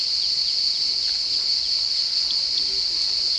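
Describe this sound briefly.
Cicadas in the riverside trees droning steadily at a high pitch.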